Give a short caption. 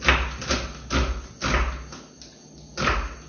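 Kitchen knife chopping an onion on a wooden cutting board.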